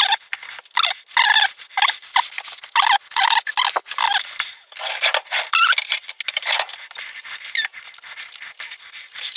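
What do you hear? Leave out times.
Water draining out through a small S-bend in a Bosch dishwasher's translucent plastic side panel, trickling and gurgling in quick irregular spurts.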